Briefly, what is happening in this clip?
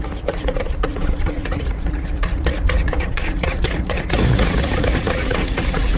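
A whisk clicking rapidly against a glass bowl, beating eggs and sugar.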